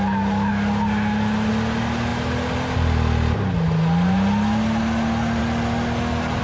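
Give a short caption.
The turbocharged TB42 straight-six of a GQ Nissan Patrol comp truck is held at high revs while the rear tyres spin on gravel-covered bitumen in a burnout, with tyre squeal and scrabbling.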